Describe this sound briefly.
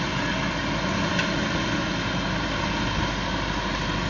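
JCB backhoe loader's diesel engine running steadily as the backhoe works.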